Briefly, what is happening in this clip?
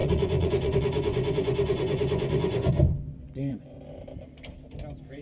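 1960 Willys Station Wagon's engine idling steadily, heard from inside the cab.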